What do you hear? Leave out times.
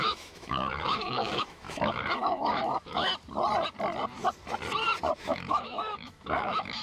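A group of pigs grunting in quick short calls, one after another, as they run along close behind someone who has called them in.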